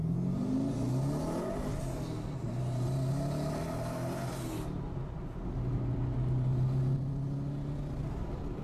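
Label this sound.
car engine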